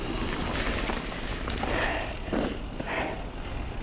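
Mountain bike rolling down a dirt trail: the tyres crunch over packed dirt and dry leaves, with a steady low rumble of wind on the microphone and a few short scuffs and rattles about one and a half to two and a half seconds in.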